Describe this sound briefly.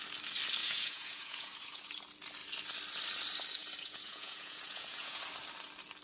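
Hot linseed oil poured from a metal bowl over shakarob salad, sizzling as it hits the vegetables and yogurt-soaked bread. A few light clinks come first.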